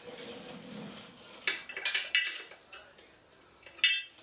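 Hand tools clinking: a steel socket, extension and ratchet being handled and set onto the outdrive's housing bolts. A few sharp metallic clinks with a short ring, clustered about two seconds in and once more near the end.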